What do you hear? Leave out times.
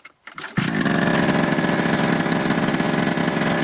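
A 49cc two-stroke pocket bike engine being started: a few short bursts as it fires and dies.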